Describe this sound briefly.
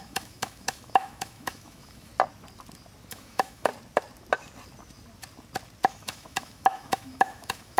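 Cleaver chopping and mincing food on a round wooden chopping board.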